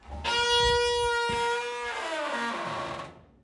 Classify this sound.
Sound effects > Human sounds and actions